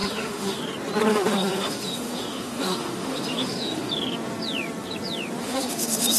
Above Chapmans Pool, S W Coast Path, Swanage, UK - Skylarks Grasshoppers and Bees
I set up the recorder behind a low stone wall, there was a strong wind blowing across the headland and the Skylarks were riding the breeze pouring out their beautiful songs above us. While on the ground there were a myriad of bees, flies and grasshoppers filling the gaps. Sony M10 using the built-in mics and homemade 'fluffy'.
South West England, England, United Kingdom, 25 June